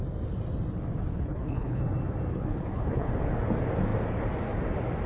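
Distant city ambience: a steady low rumble of traffic that swells slightly about three and a half seconds in.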